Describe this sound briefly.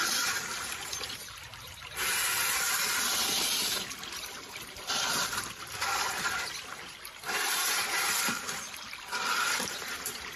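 Radio-controlled car driving in short stop-start bursts through a shallow rocky creek and over its gravel bank. The motor whines and the tyres splash and scrape over stones, over the steady run of the creek water.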